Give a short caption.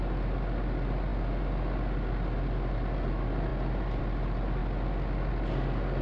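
John Deere loader tractor's diesel engine running steadily while the front loader raises its bucket.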